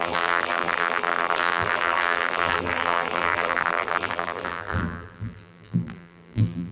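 Audience applauding in a lecture hall, dying away about four and a half seconds in, followed by a few dull knocks.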